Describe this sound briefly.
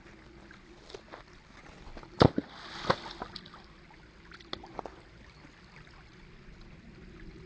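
Shallow water trickling over stones, steady throughout.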